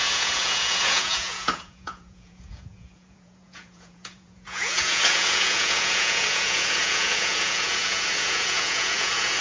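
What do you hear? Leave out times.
Cordless Vanpore mini chainsaw running in three long bursts with short pauses between them, its chain cutting through a thick, hard, dead ficus branch.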